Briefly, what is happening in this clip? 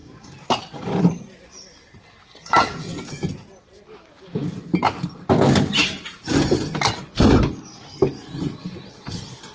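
Fired clay bricks clinking and knocking against one another as they are laid onto a stack by hand, in many sharp, irregular strikes, with voices talking in between.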